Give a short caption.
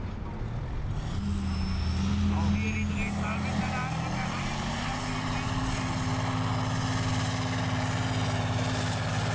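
Kirovets articulated tractor's turbocharged diesel engine pulling a sled at full throttle.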